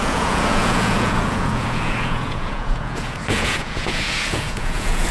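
Street ambience with a vehicle running, a steady low rumble under a haze of noise, and one sharp knock about three and a half seconds in as a sheet of MDF is lifted off the stack.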